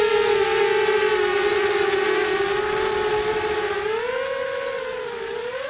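FPV quadcopter's brushless motors and propellers whining, the pitch dipping and rising with the throttle, fading out near the end.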